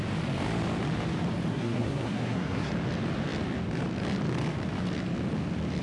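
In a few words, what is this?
ATV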